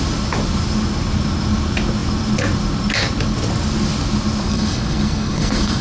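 Steady low room-tone hum with a few short light clicks, two of them about two and two and a half seconds in.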